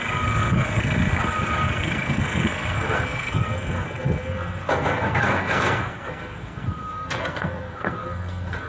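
Heavy construction machinery running, a diesel excavator and trucks, with a backup alarm beeping on and off in short repeated beeps. A loud rushing burst comes about halfway through, and a couple of sharp metal clanks follow near the end.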